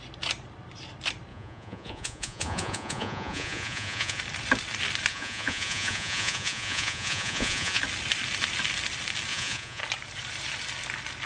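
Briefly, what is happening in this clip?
Kitchen scissors snipping green onion into a frying pan.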